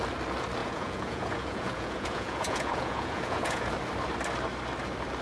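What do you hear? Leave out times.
A VW bus driving slowly on a gravel road, heard from inside the cab: a steady engine drone over the rumble of tyres on loose gravel, with a few sharp clicks and knocks scattered through.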